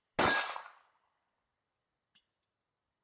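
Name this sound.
pistol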